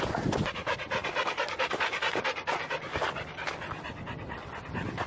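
A husky panting quickly with its mouth open, out of breath from running, with a few footsteps on the dirt trail near the start.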